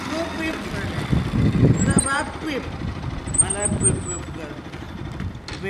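A motorcycle engine running and pulling away, swelling about one and a half seconds in and again later, with men's voices over it.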